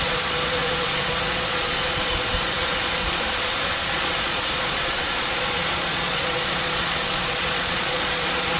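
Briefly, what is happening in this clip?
Angle grinder with a fine 400 polishing wheel running against the steel head of an Estwing hatchet.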